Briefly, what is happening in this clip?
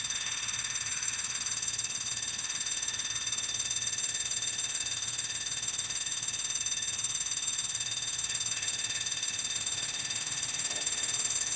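Railway level-crossing warning bell ringing steadily while the crossing is active.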